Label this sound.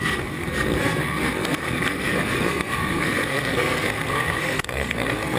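dirt bike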